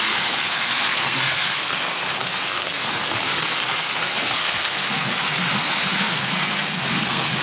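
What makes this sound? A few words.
rain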